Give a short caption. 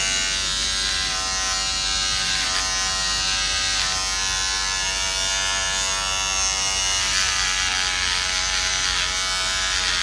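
Battery beard trimmer buzzing steadily as it cuts through hair on the head, its pitch dipping slightly now and then.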